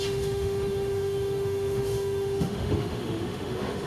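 Tatra T3 tram's door-closing warning signal: a steady single-pitched buzz that warns passengers to clear the doorway. About two-thirds in, the folding doors shut with a clunk, and the buzz carries on more faintly.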